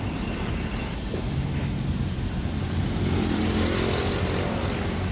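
Steady city street traffic rumble, with a vehicle passing close by about three and a half seconds in, its engine hum and tyre noise swelling and then fading. A single sharp click right at the start.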